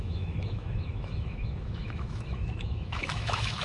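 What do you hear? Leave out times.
Hooked carp splashing in the shallow water at the bank as it is drawn in on the line.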